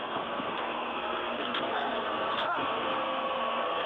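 Several brief yells and grunts from wrestlers trading blows, with a few short sharp hits, over a steady outdoor hiss.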